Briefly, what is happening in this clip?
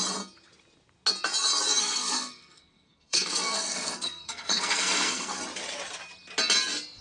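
Kitchen preparation noises.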